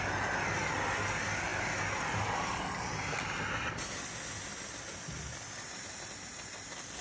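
Steam mop hissing as it works a tile floor. About three and a half seconds in there is a click, then a sudden louder, sharper hiss of a steam blast jetting onto dried-on paste, which cuts off near the end.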